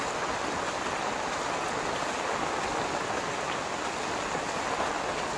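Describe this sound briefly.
Rain falling steadily, an even hiss of drops with no let-up.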